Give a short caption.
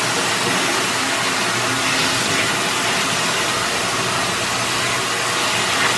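Bathroom sink faucet running steadily into the basin.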